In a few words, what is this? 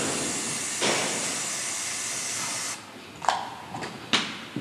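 air blow gun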